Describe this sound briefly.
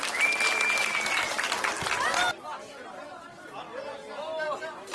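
Street crowd clapping and calling out together, dense applause under raised voices.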